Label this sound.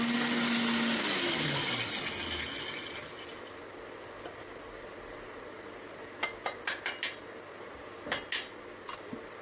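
mixer grinder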